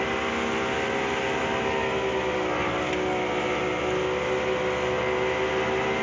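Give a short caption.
Yamaha Enduro two-stroke outboard motors running steadily at speed, held at about a quarter throttle, over the rush of spray and water against an inflatable boat's hull.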